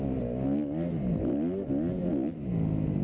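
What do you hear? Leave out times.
Motocross dirt bike engine revving hard and falling back again and again as the bike is ridden through loose sand, heard close up from the rider's helmet.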